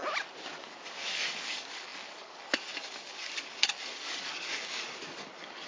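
Rustling of a backpack and outdoor gear being rummaged through and handled, with two sharp clicks a few seconds apart partway through.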